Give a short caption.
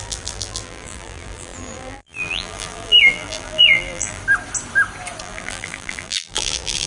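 Small birds chirping over and over: short rising whistled notes and quick runs of rapid chirps.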